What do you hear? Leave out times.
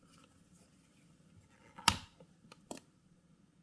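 Handling a glossy black watch box.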